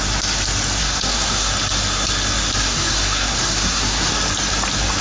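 Besan-battered kebabs deep-frying in hot oil in a wok: a steady sizzle with scattered small pops and crackles, over a faint low hum.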